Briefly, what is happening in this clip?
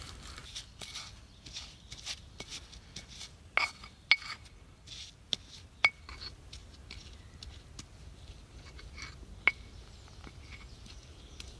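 Stone pestle knocking and grinding in a stone mortar, crushing fresh greens: a run of soft knocks.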